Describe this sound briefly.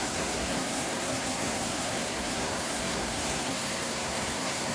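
Rushing water of a mountain waterfall and stream in a rocky gorge, a steady full hiss.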